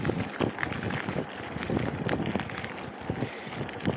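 Bicycle rolling over cracked asphalt, its frame and parts rattling in irregular clicks, with wind noise on the microphone.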